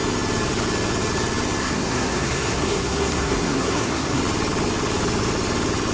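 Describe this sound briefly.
Small electric motor of a homemade miniature concrete pump running steadily, pushing wet concrete through a hose.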